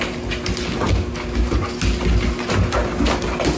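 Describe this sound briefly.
A Siberian husky and a sheprador puppy play-fighting: irregular scuffling, thumps and claws on a wooden floor, with a few short growls.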